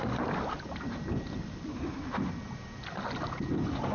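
Water splashing and sloshing in short irregular bursts beside a small fishing skiff as a hooked redfish is brought alongside to be landed.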